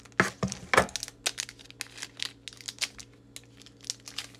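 Scissors snipping open a foil Japanese Pokémon booster pack, with two sharp cuts about half a second and a second in, then a run of crinkles and clicks as the foil wrapper and cards are handled.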